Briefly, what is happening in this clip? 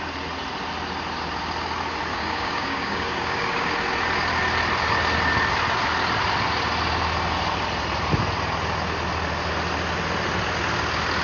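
A GWR Class 166 Turbo diesel multiple unit runs past along the platform with its diesel engines working, wheels rolling on the rails.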